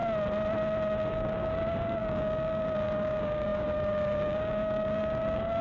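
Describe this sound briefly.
Brushless motors and propellers of an FPV racing quadcopter whining in flight.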